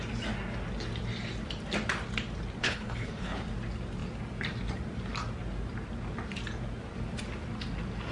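People biting and chewing sauced chicken wings close to the microphone: scattered short, wet crunches and smacks at irregular intervals over a steady low hum.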